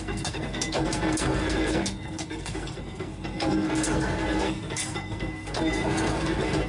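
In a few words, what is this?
metal clatter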